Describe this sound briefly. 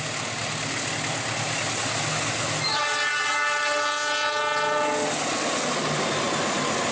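Diesel locomotive of a coal train approaching with its engine running.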